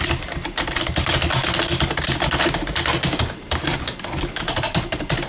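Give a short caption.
Fast typing on a Sharkoon Skiller SGK5 rubber-dome keyboard.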